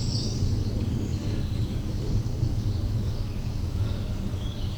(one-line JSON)
{"title": "Globocek, Ribniško selo, Maribor - pond ambience", "date": "2021-06-23 08:13:00", "description": "08:13 Globocek, Ribniško selo, Maribor\n(remote microphone: AOM5024HDR/ IQAudio/ RasPi Zero/ 3G modem", "latitude": "46.58", "longitude": "15.65", "altitude": "331", "timezone": "Europe/Ljubljana"}